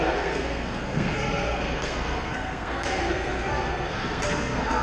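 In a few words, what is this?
badminton racket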